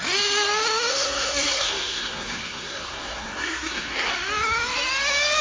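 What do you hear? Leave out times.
1/8-scale electric GT radio-controlled cars with brushless 6S motors racing round a paved track, their motor whine climbing and dropping in pitch with the throttle.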